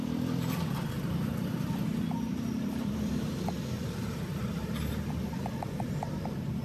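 A steady low mechanical rumble, like machinery running, with a few light ticks about five and a half to six and a half seconds in.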